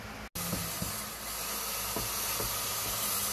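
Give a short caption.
Cordless right-angle drill running steadily, backing out a small Robertson screw from the refrigerator's door trim.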